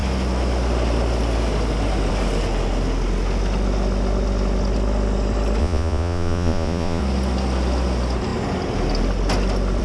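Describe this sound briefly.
Fendt 720 tractor's six-cylinder diesel engine running steadily under load while pushing heavy snow with a front plow.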